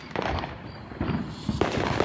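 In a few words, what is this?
fireworks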